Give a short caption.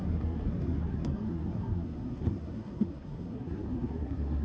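Steady engine and tyre rumble heard from inside a car driving slowly.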